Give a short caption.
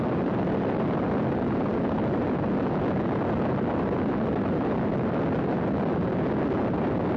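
Mooney M20C's four-cylinder Lycoming engine and propeller in level cruise flight, a loud steady drone mixed with heavy wind rush on the microphone.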